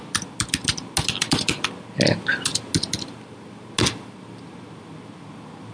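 Typing on a computer keyboard: a quick run of keystrokes over the first three seconds or so, then a single louder keystroke about four seconds in.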